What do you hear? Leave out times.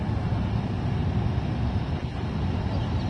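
Heavy-duty pickup truck towing a loaded car-hauler trailer as it moves off slowly: a steady low rumble of engine and rolling wheels.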